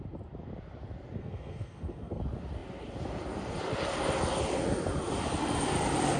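Beechcraft King Air twin-turboprop on final approach with gear down, its engine and propeller noise growing louder as it closes in. A thin high turbine whine sits over it, and a steady propeller hum comes in near the end. Wind buffets the microphone at the start.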